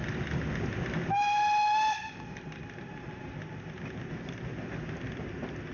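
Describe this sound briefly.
Class 52 steam locomotive running, heard from its footplate: a steady rumble of the engine and the wheels on the rails.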